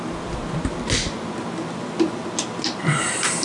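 Sharp metallic clicks and a brief scrape as a screwdriver works a fitting loose from a ceiling-mounted track-light rail; the loudest click comes about half a second in, followed by several smaller ticks.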